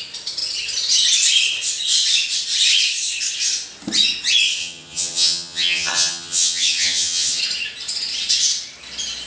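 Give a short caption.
Caged pet birds, cockatiels among them, chirping and squawking in a dense, near-continuous chatter of short high calls.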